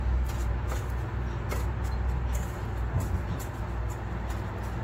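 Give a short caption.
Soft scratchy rustling and small scattered clicks as hands press a fish patty into breadcrumbs in a steel bowl, over a steady low hum.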